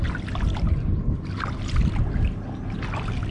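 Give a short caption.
Wooden paddle dipping and pulling through shallow sea water.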